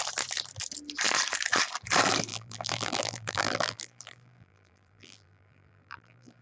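Foil wrapper of a trading-card pack being torn open and crinkled by hand for about four seconds, then only faint light ticks as the cards are handled.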